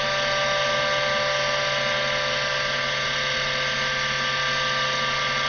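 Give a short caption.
Seagate ST-412 10 MB full-height MFM hard drive running steadily under a random-access seek test, its stepper-driven heads seeking continuously over the whine of a noisy, worn spindle.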